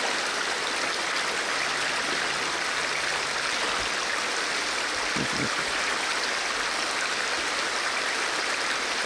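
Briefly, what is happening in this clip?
A small rocky stream running over riffles: a steady, even rush of water.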